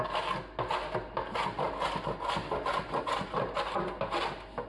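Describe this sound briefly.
A ball of chilled cocoa dough grated on the coarse side of a metal box grater.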